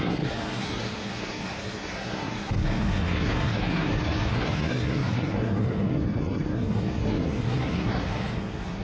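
Large ocean waves crashing: a steady rush of surf with a deep rumble, a heavier crash about two and a half seconds in, fading out near the end.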